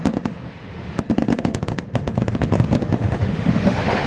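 Fireworks bursting in quick succession: a dense string of sharp cracks and pops over low booms, thickening into a continuous crackling din near the end.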